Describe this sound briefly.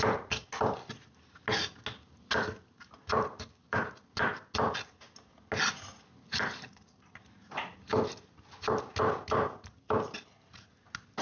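Kitchen knife chopping tomatoes on a plastic cutting board: many sharp taps of the blade striking the board, in irregular runs with short pauses.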